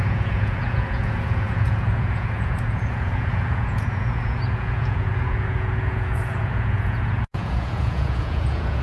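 Steady outdoor background rumble, heaviest in the low range, with a brief break in the sound a little before seven and a half seconds in.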